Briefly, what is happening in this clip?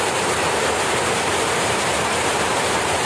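Steady downpour of rain, a dense, even hiss.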